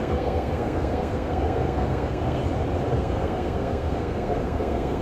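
Xiamen Metro Line 3 train running at a steady speed, heard from inside the car: a continuous, even rumble of wheels on rail and the car body.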